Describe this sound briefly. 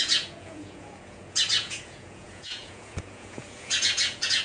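House sparrow chirping.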